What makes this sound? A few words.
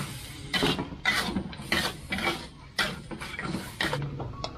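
spatula in wok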